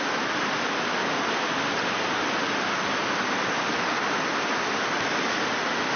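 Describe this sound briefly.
A river in flood, its muddy water rushing steadily over rocks and gravel bars.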